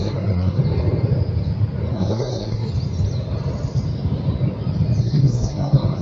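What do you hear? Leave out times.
Outdoor woodland ambience.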